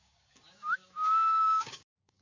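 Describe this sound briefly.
Rose-ringed (Indian ringneck) parakeets calling.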